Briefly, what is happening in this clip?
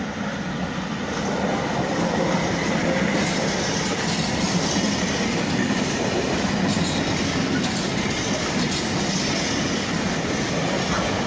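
Container freight train approaching and passing close by on the track, the wagons rolling past with a steady noise of wheels on rail.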